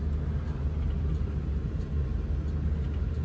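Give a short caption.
Low, steady rumble of a vehicle driving on a gravel road, heard from inside the cab.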